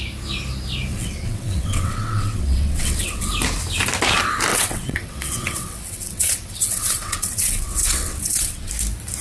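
Light clicks and crackles of the thin insulated wires of an Ethernet cable's twisted pairs being untwisted and straightened by hand, coming in scattered clusters, busiest in the middle and the second half.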